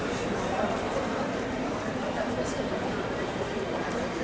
La Barraque, Ottignies-Louvain-la-Neuve, Belgique - Shopping center
I had to do it in aim to be complete, but this is tasteless. This is a vapid recording of the huge shopping center of LLN. There's 3 levels and I'm using escalator and lift. Beurk !